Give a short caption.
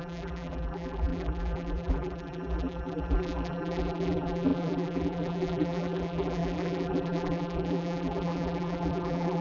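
Pacific Ocean surf breaking on a beach and against a rocky point, a steady wash of white water that swells and ebbs in several long surges.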